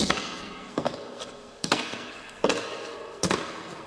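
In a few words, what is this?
drum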